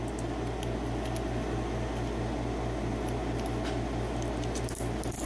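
A steady low hum that pulses about six times a second, with a few faint metallic clicks from the brass padlock cylinder and plug being worked apart with a follower rod.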